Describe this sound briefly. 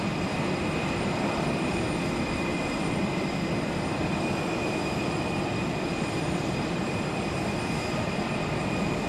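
Airbus A320 jet engines running at low taxi power: a steady rumble with a constant high whine.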